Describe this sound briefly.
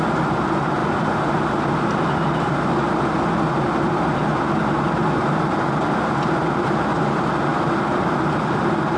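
Steady drone of an airliner's turbofan engines and rushing air heard inside the cabin in flight.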